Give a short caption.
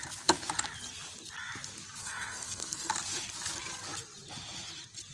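Goat drinking from a plastic bucket of water: irregular small wet sounds as it draws the water in.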